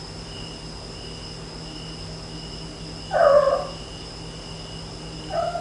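Ragdoll cat meowing twice: a loud meow about three and a half seconds in, then a shorter, quieter one near the end. These are her talking-to-herself calls.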